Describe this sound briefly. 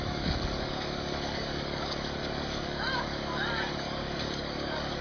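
A steady low hum from a running machine.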